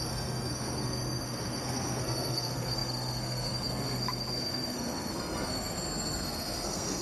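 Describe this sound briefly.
GO Transit commuter train at a station platform.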